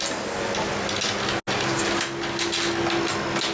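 Scattered light knocks and clicks as a plastic go-kart rear bar is handled and fitted against its metal mounting brackets, over a faint steady hum.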